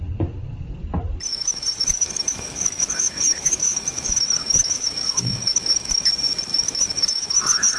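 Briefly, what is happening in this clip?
A run of space-sound sonifications.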